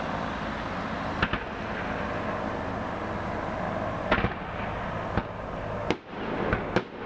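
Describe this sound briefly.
Fireworks display.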